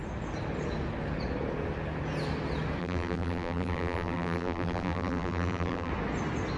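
City street ambience: a steady hum of traffic, with small birds chirping now and then.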